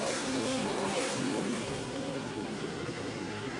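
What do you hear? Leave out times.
Winged 360 sprint cars' V8 engines running at full throttle as a pack passes on a paved oval. The engine note dips as the cars pull away down the straight.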